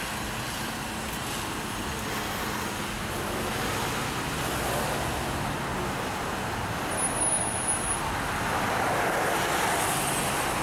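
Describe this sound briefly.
Steady road traffic, cars passing through an intersection.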